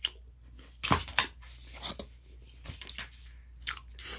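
Handling noises: rustling with a few irregular sharp knocks and clicks, the loudest a little after a second in.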